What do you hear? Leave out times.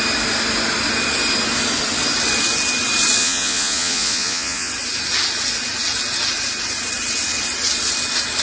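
A 2000 PSI electric pressure washer running steadily, its motor and pump giving a low hum with a high whine, and the water jet hissing as it sprays onto concrete.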